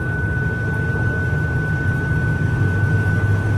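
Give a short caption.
ATR-72 turboprop engine and propeller at ground idle, heard inside the cabin: a steady low drone with a thin high whine held on one pitch.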